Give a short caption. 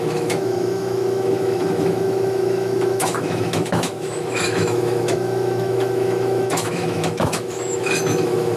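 Automatic clay trap machine running inside the trap house with a steady motor hum.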